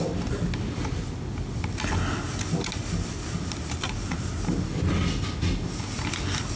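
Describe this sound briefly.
A hard plastic phone case being pried off a phone by hand: slow fiddling with scattered sharp plastic clicks and scrapes, and a few dull knocks.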